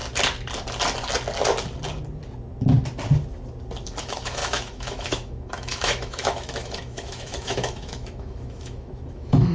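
Trading cards and their plastic-wrapped packs handled by hand. There are bursts of rapid clicking and rustling as cards are flicked and slid against each other, and a sharp knock about two and a half seconds in and again near the end as the stack meets the table.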